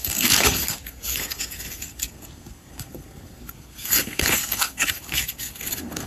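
Foil trading-card pack wrapper crinkling as the stack of hockey cards is slid out of it, then a few light clicks and flicks of the cards being flipped through about three and a half seconds in.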